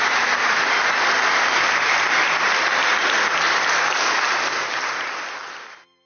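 Crowd of guests applauding, starting suddenly and fading out about five and a half seconds in.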